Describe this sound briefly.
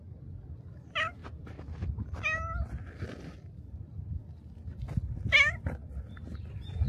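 A black stray cat meowing over and over.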